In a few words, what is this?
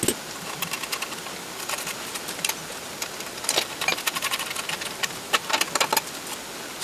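hand tools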